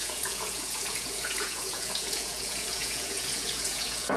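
Chuck roast searing in hot oil in a frying pan: a steady sizzle with small crackling pops. One brief, louder sound cuts in near the end.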